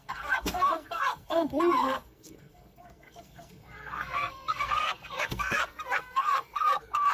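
Broody Aseel hen clucking and squawking as she is handled, her calls stopping for a second or two mid-way and then resuming, with a few sharp knocks among them.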